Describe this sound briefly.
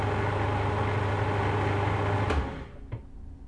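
Cuisinart food processor motor running steadily, blending a milky soybean-and-water mix for soy milk.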